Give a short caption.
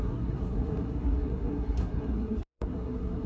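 Plastic trading-card pack wrapper crinkling and crackling as it is torn open by hand.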